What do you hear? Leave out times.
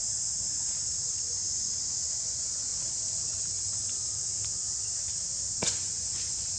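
Steady, high-pitched chorus of insects droning without a break.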